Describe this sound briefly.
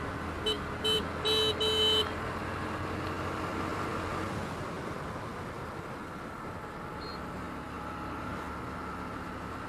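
Bajaj Pulsar NS125's single-cylinder engine running steadily while riding, heard from the bike. A horn beeps in quick short toots.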